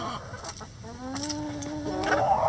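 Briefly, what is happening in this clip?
Backyard chicken flock, hens with roosters among them, clucking and calling without pause in short calls that rise and fall in pitch. Several calls stand out louder.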